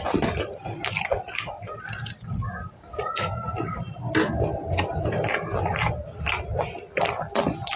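Close-miked eating of spooned mutton pulao rice: irregular wet chewing and lip-smacking clicks, with a sharp click about four seconds in.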